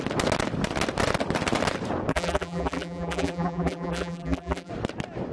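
Rifles firing on a range: rapid, irregular shots from several weapons, a few a second and overlapping, each with a short echo.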